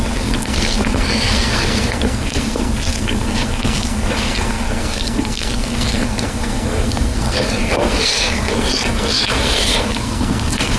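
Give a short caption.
Two people chewing and biting food by hand close to the microphone, with small wet mouth clicks and crackles, over a steady low hum.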